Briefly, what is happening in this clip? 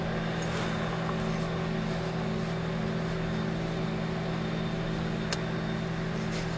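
Industrial plant's engines running at full power, giving a steady low hum with a slight regular throb.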